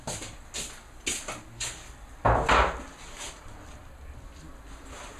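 A row of light knocks and taps, about two a second, with one much louder knock about two and a half seconds in, over a low steady hum.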